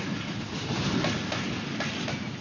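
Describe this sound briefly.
Passenger train coaches passing at close range.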